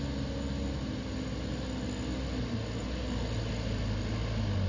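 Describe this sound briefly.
Mitsubishi Canter Euro 2 truck's diesel engine pulling hard up a steep dirt grade: a steady low drone that grows louder as the truck approaches.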